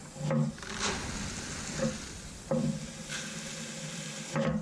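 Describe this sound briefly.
Chicken feed pouring from a gravity wagon's slide-gate chute into a plastic 5-gallon bucket, a grainy hiss, broken by several sharp knocks as the gate and buckets are handled.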